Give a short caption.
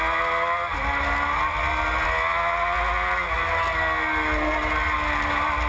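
Suzuki sport bike's inline-four engine at full racing load.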